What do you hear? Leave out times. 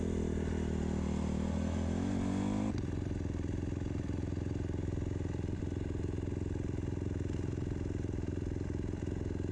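Small four-stroke dirt bike engine revving up and down as the bike is ridden, its pitch climbing and dropping repeatedly through the gears.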